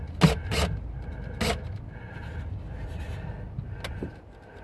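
Plywood trap boards being handled: a few sharp wooden knocks in the first two seconds, quiet rubbing and scraping of wood, and a light click about four seconds in.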